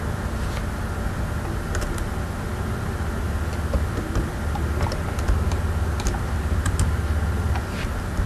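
Irregular, scattered clicks of computer keyboard keys, a few a second in small clusters, over a low steady hum.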